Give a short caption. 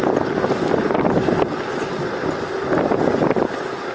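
Wind buffeting the microphone of a camera riding on a moving bicycle: a steady rushing noise, with frequent small knocks and rattles.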